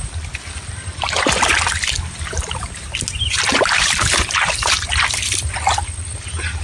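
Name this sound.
wading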